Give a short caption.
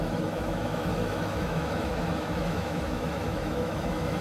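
Butane torch flame burning with a steady, constant rushing hiss as it heats the steel head of an adze hammer before quenching to harden it.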